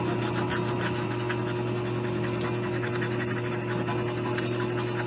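Hand file rasping across a welded-up aluminum cooling fin on a Triumph Tiger Cub cylinder head, in quick repeated strokes, rounding off the fin's square edge.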